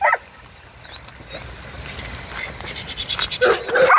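A dog gives a short yip about a quarter second in, then a few yips and whines near the end. Between them there is a quick run of scratching.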